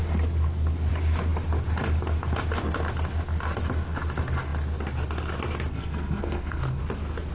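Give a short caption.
A sheet of origami paper being handled and folded by hand, with irregular light rustles, crinkles and small taps as a flap is worked in over a crease line. A steady low hum runs underneath.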